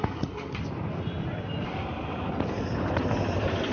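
Street ambience: a steady low rumble of motor traffic, broken by a few sharp clicks and knocks.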